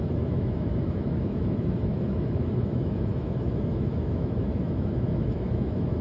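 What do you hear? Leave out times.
Steady cabin noise of an Embraer E190 airliner in flight: a constant low rumble of its wing-mounted turbofan engines and the airflow over the fuselage, with no change in pitch or level.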